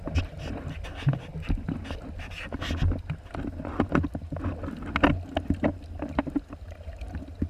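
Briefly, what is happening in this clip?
Underwater water noise picked up by a camera while snorkeling: a steady, muffled low rumble of moving water.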